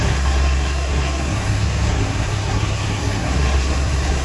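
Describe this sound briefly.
Fishing boat's engine running steadily at idle, a continuous low rumble.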